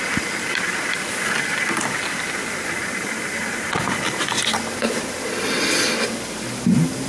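Light clicks and knocks of a camera being handled and repositioned over a quiet room, with one sharper knock about halfway through. A low steady hum starts near the end.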